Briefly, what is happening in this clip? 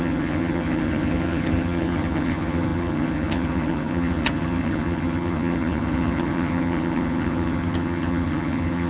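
Steady low mechanical hum inside a BMW 5 Series (F10) cabin, with about ten small sharp clicks scattered through it as the front dashboard air vent's plastic trim is worked by hand.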